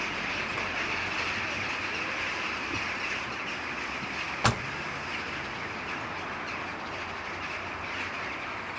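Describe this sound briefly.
A large flock of jackdaws calling all at once, their calls blending into a dense, continuous din over a steady low rumble.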